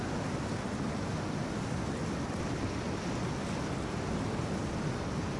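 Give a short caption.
Loud, steady rush of whitewater rapids heard from a kayak in the current.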